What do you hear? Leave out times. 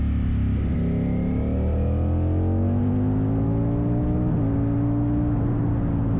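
Ducati Streetfighter V4S V4 engine running through an Arrow exhaust while riding, the revs rising and falling several times as the bike accelerates, shifts from third to fourth gear and backs off.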